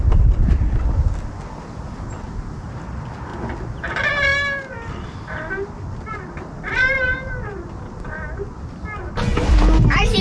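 A young child's high-pitched squeals of delight while swinging, two long wavering ones about four and seven seconds in and a few shorter ones near the end. Wind rumbles on the microphone in the first second or so.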